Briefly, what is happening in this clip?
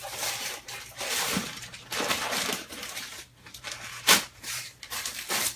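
Gift wrapping paper being torn and crumpled in irregular rustling bursts as presents are unwrapped.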